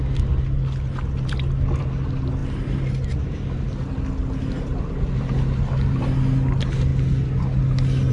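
A boat engine running steadily on the water: an even low drone that holds through, with a few light clicks over it.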